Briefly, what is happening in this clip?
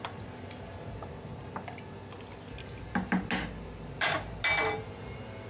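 Wooden spoon stirring thick, wet jambalaya in a stainless steel pot, with sloppy liquid sounds and several sharp knocks of the spoon or utensils against metal.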